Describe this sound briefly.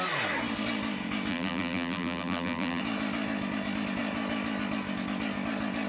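Two-stroke chainsaw running steadily at high revs.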